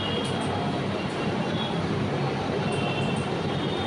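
Steady low background rumble, with a few faint short squeaks and ticks of a marker pen writing on a whiteboard.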